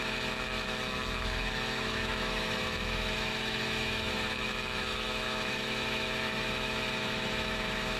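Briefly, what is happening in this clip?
Powered parachute's engine and pusher propeller running steadily in flight, an unchanging drone, with gusty wind rumbling on the microphone.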